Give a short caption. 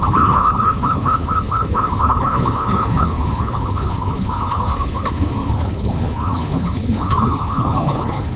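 Zebra doves (perkutut) singing. Their rapid, trilled cooing phrases stay near one pitch and follow one another with short pauses, over a low steady rumble.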